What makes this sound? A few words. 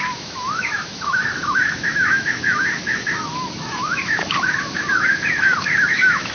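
birds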